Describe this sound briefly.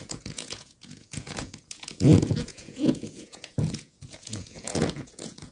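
Shiny gold foil origami paper crinkling and crackling in irregular handfuls as it is folded and pinched into creases by hand.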